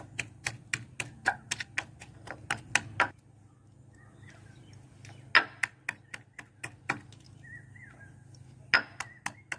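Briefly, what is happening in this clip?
Stone pestle pounding whole ber (Indian jujube) fruits in a black stone mortar.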